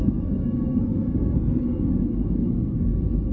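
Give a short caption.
Inside the cabin of a Boeing 737-800 taxiing: a steady low rumble of its CFM56-7B engines at taxi power and the rolling airframe, with a steady high whine from the engines on top.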